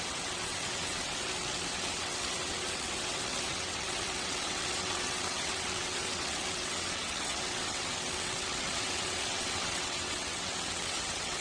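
Jewel Changi Airport's Rain Vortex, a tall indoor waterfall, giving a steady, even rush of water pouring down into its basin.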